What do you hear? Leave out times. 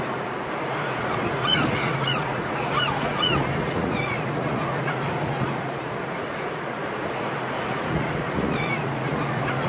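A flock of large gulls (goélands) calling around a fishing boat, short, harsh overlapping calls in bursts.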